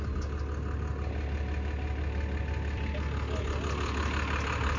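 A vehicle engine idling steadily with a deep, even rumble.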